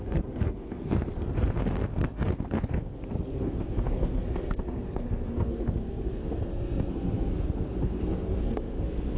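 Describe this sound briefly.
Wind buffeting the action camera's microphone on a moving Vespa LXV 150 3V scooter. Under it the scooter's single-cylinder engine runs, its pitch rising and falling with the throttle on the winding road.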